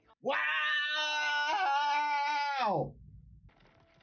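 A man's long, drawn-out shout of "Wow!" in amazement, held on one loud pitch for about two and a half seconds and dropping away at the end.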